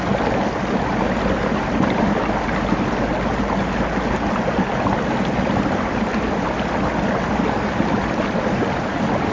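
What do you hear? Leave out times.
Flowing stream: an even, unbroken rush of running water.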